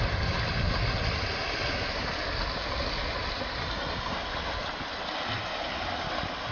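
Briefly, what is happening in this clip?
Water rushing along a sailboat's hull under sail, a steady hiss.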